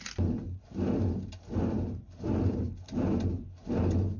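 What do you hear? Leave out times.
A hand-cranked clay blower forcing air into a charcoal forge.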